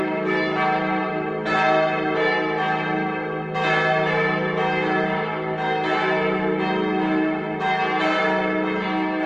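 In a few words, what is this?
church bell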